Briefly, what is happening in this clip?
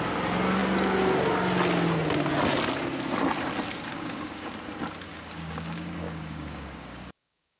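2022 Land Rover Defender's supercharged 5.0-litre V8 running as the vehicle crawls over rough forest ground, the engine note rising and falling amid heavy off-road rumble.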